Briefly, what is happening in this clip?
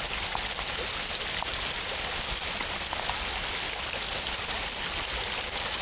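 Shallow stream running over rocks: a steady rush of water, with a couple of faint clicks.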